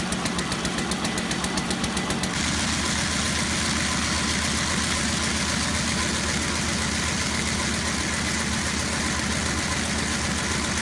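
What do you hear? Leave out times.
Automatic paper bag making machine running at speed.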